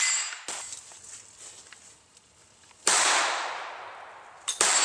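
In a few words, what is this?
pistol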